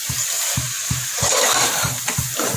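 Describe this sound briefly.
Chicken pieces sizzling as they are sautéed in onion-tomato masala in an aluminium pressure cooker, with a steel spoon scraping and knocking against the pot at irregular moments as it is stirred.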